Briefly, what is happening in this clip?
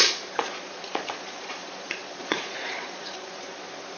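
Scattered small clicks and brief wet handling noises as a cob of boiled corn is handled over a plastic tub of seafood-boil sauce.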